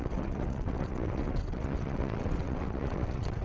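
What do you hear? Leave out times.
Steady, loud low rumble of wind buffeting the microphone of a camera on a bicycle riding along a paved path.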